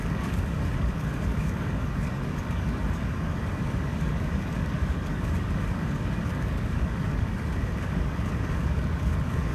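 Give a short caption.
Cabin noise of an Airbus A380 taxiing: a steady low rumble from its Rolls-Royce Trent 900 engines and the wheels rolling on the taxiway, with a faint steady whine above it.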